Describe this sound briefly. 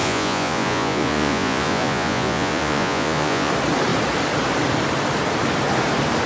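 Steady rushing of a muddy flash flood, a fast torrent of water flowing past.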